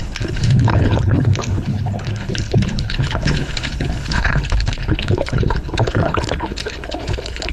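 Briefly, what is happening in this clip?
Scuba diver breathing through a regulator, heard underwater.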